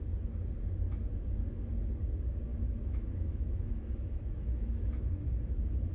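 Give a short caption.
Steady low rumble of a moving public-transport vehicle, with faint scattered clicks.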